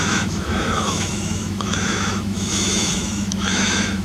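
A person breathing close to the microphone: faint, regular breaths about once a second, over a faint steady low hum.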